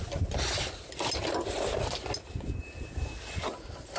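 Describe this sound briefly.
Hand tools worked on the van's front suspension.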